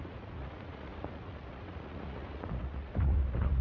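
Steady hiss of an old film soundtrack with two faint clicks. About three seconds in comes a heavy, low rumbling thud, the loudest sound, lasting under a second.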